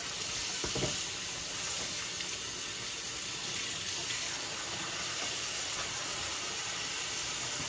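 Kitchen tap running steadily into a sink as raw chicken is rinsed under it, with a short knock near the end.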